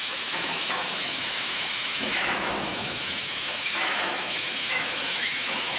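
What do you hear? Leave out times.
Cutting torch burning through steel plate.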